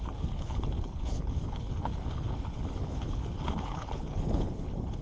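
Wind buffeting the microphone while riding a bicycle on a gravel road, a steady low rumble. Tyres crunch over the loose gravel, with scattered small clicks and rattles from the stones and the bike.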